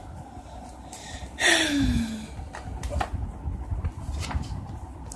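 Pages of a large glossy book being handled and turned, with light taps and a low handling rumble. About one and a half seconds in, a short breathy voice sound slides down in pitch.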